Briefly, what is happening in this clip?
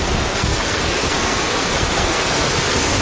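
Steady, even rushing noise outdoors, with a few soft thuds and rustles as people push through long grass and under a fallen tree trunk.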